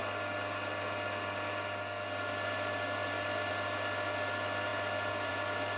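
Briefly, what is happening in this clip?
Milling machine running steadily, its spindle driving a spot drill down through a metal plate: a constant low motor hum with a steady mechanical whine over it.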